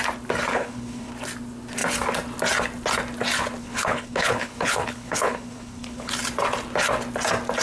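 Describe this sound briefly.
A spoon stirring wet conch fritter batter in a plastic mixing bowl, making quick repeated scraping, slapping strokes.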